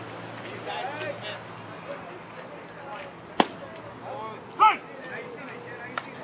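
Players' voices calling out around a baseball field in short, scattered shouts, the loudest about four and a half seconds in. A single sharp smack comes just before that shout.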